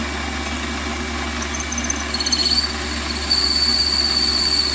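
Warco WM180 lathe running while a 6.8 mm drill cuts into an aluminium block, with a steady machine hum. About two seconds in the drill starts a high squeal that comes and goes, then holds steady from about three and a half seconds on.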